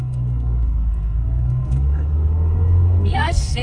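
Car driving, heard from inside the cabin: a steady low engine and road hum. A woman's voice comes in near the end.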